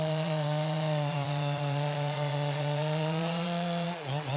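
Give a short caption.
Husqvarna 395XP two-stroke chainsaw running at full throttle on wood.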